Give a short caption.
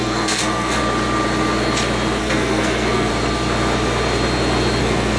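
Steady hum of the space station's cabin ventilation fans and equipment, several fixed tones over a low rumble.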